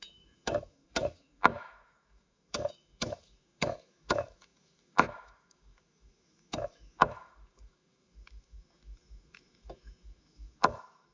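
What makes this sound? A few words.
knife chopping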